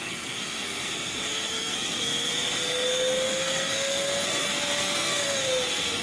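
Mayaka drum vacuum cleaner running on its speed-controlled motor. Its whine rises slowly in pitch as the speed knob is turned up, then drops near the end.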